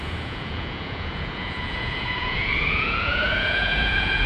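Mumbai Metro train pulling away from the platform. A steady rumble and hiss first, then, from about two seconds in, the electric traction motors' whine rises in pitch and grows louder as the train accelerates.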